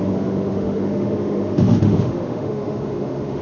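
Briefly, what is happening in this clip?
Car engine heard from inside the cabin, pulling away with its pitch rising, holding steady, easing off.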